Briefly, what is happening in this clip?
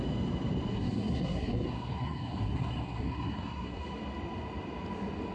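Kintetsu 80000 series "Hinotori" limited express train pulling out and running away along the platform.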